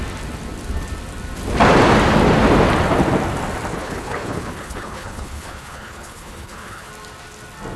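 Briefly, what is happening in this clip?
Thunderstorm: rain falling steadily throughout.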